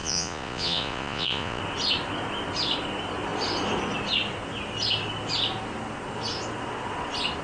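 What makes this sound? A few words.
bird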